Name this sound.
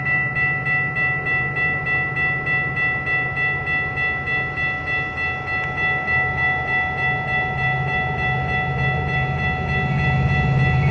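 crossing bell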